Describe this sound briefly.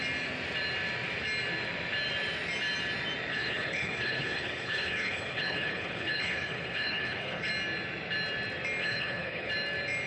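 Model Union Pacific SD70ACE diesel locomotive's LokSound DCC decoder playing diesel locomotive sound through its small on-board speaker as the model runs.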